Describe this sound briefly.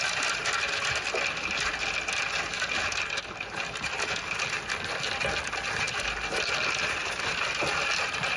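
Zwartbles sheep eating feed nuts from a metal trough right at the microphone: a steady dense crunching and chewing, scattered with sharp clicks and knocks of muzzles and feed against the trough.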